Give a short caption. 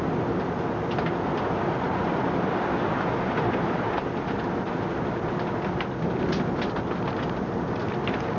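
Ominous, steady roar of extreme storm winds near a rain-wrapped tornado, heard from inside a building on a VHS camcorder, with scattered sharp ticks of rain striking the window glass.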